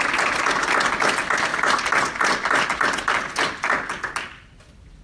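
Small audience applauding, with one clapper close by whose sharp claps stand out over the rest; the applause dies away about four and a half seconds in.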